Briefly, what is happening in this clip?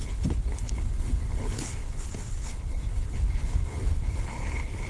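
Wind buffeting the microphone, a loud, steady low rumble, with scattered clicks and knocks from handling a landed bass and a fish lip-grip tool.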